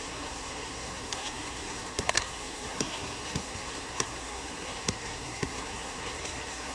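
Computer mouse clicking about eight times at irregular intervals over a steady low hum with faint steady tones.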